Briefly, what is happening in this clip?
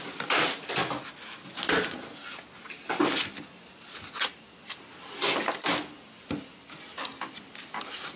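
Irregular sharp clicks and knocks of hard plastic as the tabs on a 2004 Nissan Frontier fuel pump module's plastic bracket are forced and punched down by hand.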